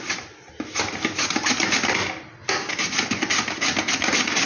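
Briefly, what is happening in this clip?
Onion being sliced on a Bruno vegetable cutter.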